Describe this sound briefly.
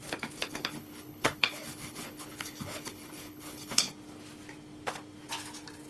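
Hands pressing and stretching dough on a floured granite countertop.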